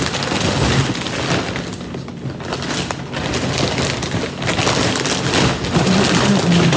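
White plastic poly shipping mailer crinkling and rustling as it is handled and opened, getting louder near the end.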